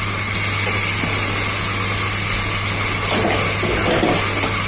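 Chicken pieces frying gently in oil in a stainless-steel pot, a faint steady sizzle over a low hum, with a couple of small knocks in the second half.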